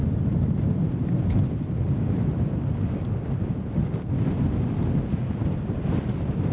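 Steady low rumble of wind buffeting the camcorder microphone aboard a moving boat.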